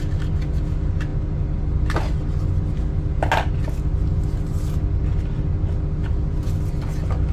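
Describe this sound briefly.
Cardboard packaging being handled: scattered rustles and small clicks from the flaps and inserts of a white paper box.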